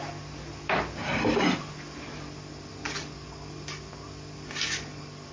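Table knife spreading and scraping whipped cream over a cake. A sharp knock comes about a second in, then a brief rough scrape, and a couple of lighter scrapes follow later.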